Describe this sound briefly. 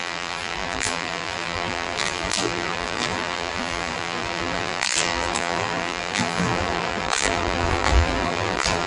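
A handful of sharp, irregular clicks or snaps over a faint steady background.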